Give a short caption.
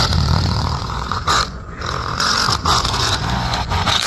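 Small full-range speaker driver being overdriven by a small amplifier, giving out buzzing, rattling, distorted bass with repeated falling tones and many short crackles. Its voice coil is damaged and starting to lock up, so the cone scrapes and rattles instead of playing cleanly.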